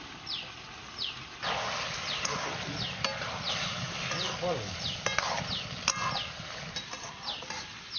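Raw chicken pieces frying in hot oil and curry paste in a metal wok: a loud sizzle sets in about one and a half seconds in as the meat goes in, with a metal spatula stirring and clicking against the pan. A short high falling chirp repeats about every two-thirds of a second throughout.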